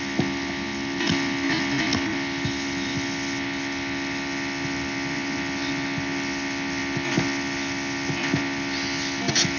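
Steady low electrical mains hum on the recording, with about half a dozen short, sharp computer-mouse clicks scattered through it.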